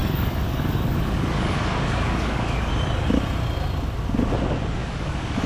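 Steady low rumble of a vehicle travelling in road traffic.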